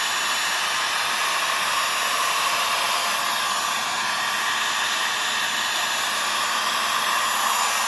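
Electric heat gun blowing steadily, held on old painted wooden trim to heat the paint until it bubbles; it cuts off near the end.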